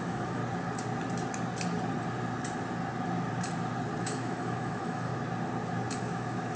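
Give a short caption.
Blow dryer running steadily, fairly quiet, while lace spray is dried to set the wig's lace.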